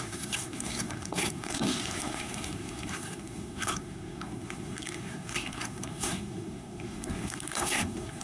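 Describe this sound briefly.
Glossy slime being kneaded and pressed by hand, giving irregular sticky pops and crackles in clusters with short pauses between.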